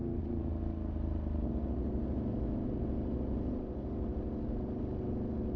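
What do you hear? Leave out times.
Aprilia RSV4 V4 engine being started after an oil and filter change.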